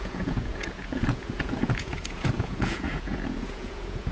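Handling noise: scattered clicks and knocks of a plastic transforming-robot figure being handled and set in place, with one sharper knock a little past the middle.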